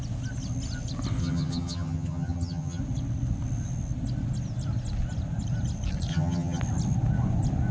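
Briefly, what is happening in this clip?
Birds calling in quick, high, down-sweeping notes with a few held whistles, over a steady low rumble.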